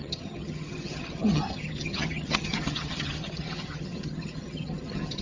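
Outdoor ambience of birds and insects chirping, with a brief low falling sound about one and a half seconds in.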